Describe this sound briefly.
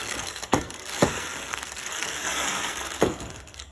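Consumer aerial fireworks going off.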